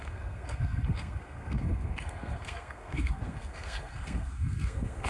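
Footsteps of someone walking on a dirt path, heard as low thuds about once a second over a low rumble.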